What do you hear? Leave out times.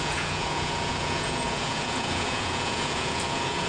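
Steady low machinery hum with a faint steady high tone, and a few scattered knocks and clicks.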